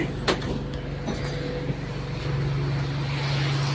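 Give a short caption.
Alexander Dennis Enviro200 single-deck diesel bus idling at a stop.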